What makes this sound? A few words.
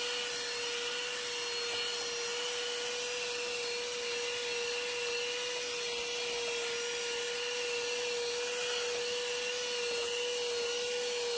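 handheld vacuum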